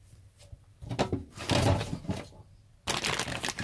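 Bait bottles and pots on a table being knocked about and gathered up, clattering. There are two bursts of clatter: one about a second in, and a busier one near the end.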